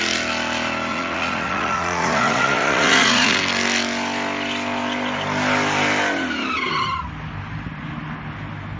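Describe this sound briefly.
A car engine revving hard while its tyres squeal and skid, as in a burnout or donuts.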